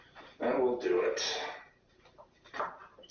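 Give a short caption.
A man's voice in two stretches of indistinct talk, with a few light knocks and clinks between them.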